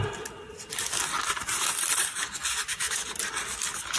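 Thin Bible pages being turned by hand: a run of papery rustles and flicks from about a second in.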